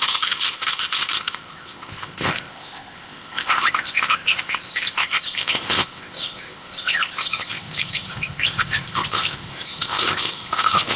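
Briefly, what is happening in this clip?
Stripe-throated bulbuls calling.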